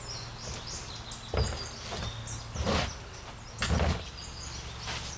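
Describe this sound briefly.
A dump bin full of wood-chip mulch being knocked and banged as it is unloaded: five knocks.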